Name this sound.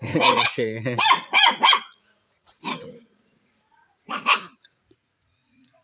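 dog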